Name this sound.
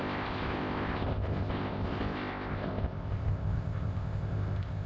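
wind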